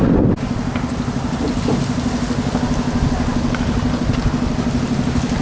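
A vehicle engine running steadily with an even low hum. A louder rushing noise over it cuts off suddenly under half a second in, and there is a single short click near the end.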